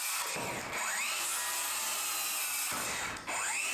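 DeWalt cordless circular saw cutting through a 2x4 pine board. The motor slows under the cut and spins back up, once about half a second in and again after a brief drop near the end.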